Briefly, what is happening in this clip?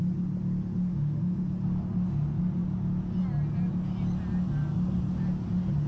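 Steady low drone of a car's engine and road noise, heard from inside the moving car.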